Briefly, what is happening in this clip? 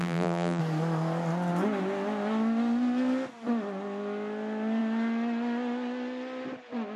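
Honda Civic Type R EP3 race car's four-cylinder engine revving hard under full acceleration. The pitch climbs steadily and drops sharply at each gear change, over several passes of the car.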